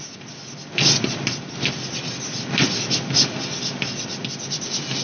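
Chalk writing on a chalkboard: faint scratching strokes starting about half a second in, with one sharper tap of the chalk near the middle.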